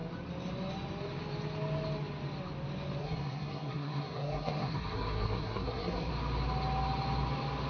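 Scania OmniCity bus heard from inside, under way: a steady low engine drone with a ZF automatic gearbox whine that glides up and down in pitch several times as the bus changes speed. The low rumble grows stronger about halfway through.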